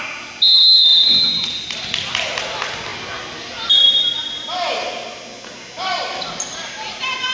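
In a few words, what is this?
whistle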